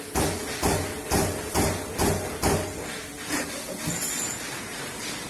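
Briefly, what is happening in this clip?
Trumpf Trumatic 500 CNC punch press punching sheet steel.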